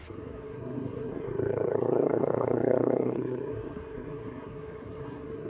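A low droning hum of several steady pitched tones that swells to its loudest about two and a half seconds in, then eases back to a quieter, steady drone.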